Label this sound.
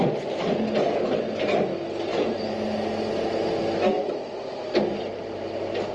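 tow truck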